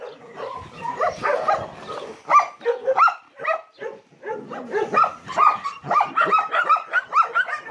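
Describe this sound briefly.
Many dogs barking at once.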